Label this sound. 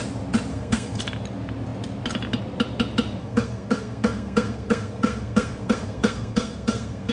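hammer and anvil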